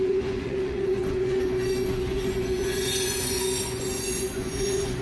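Loaded CSX open hopper cars rolling past at close range: a steady rumble of steel wheels on rail, with a continuous squeal tone from the wheels. Higher, shriller squealing joins in from about three to five seconds in.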